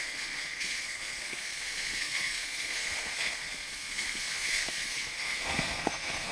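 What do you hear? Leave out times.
Steady hiss of a snowboard sliding over packed snow, with a few brief scrapes along the way.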